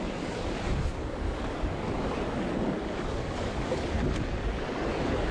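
Choppy, wind-driven lake waves splashing against the shore edge, with strong wind buffeting the microphone.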